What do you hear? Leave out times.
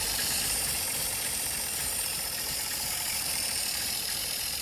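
A 1974 Syrena 105's three-cylinder two-stroke engine idling on its first run after several years of standing. It runs steadily with a low, pulsing beat.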